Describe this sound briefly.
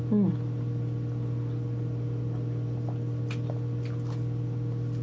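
Steady low electrical mains hum.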